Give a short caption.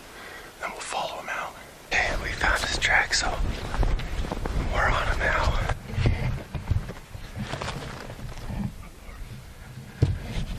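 A man whispering close to the microphone.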